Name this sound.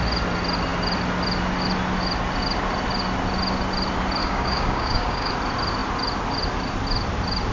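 cricket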